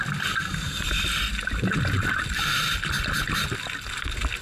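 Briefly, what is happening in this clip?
Scuba diver breathing through a regulator underwater.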